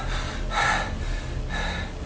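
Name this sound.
breathing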